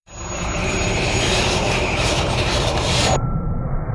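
Steady low rumbling noise from the closing logo sequence's soundtrack. It begins after a brief silence and turns duller about three and a half seconds in, when a thin steady tone comes in.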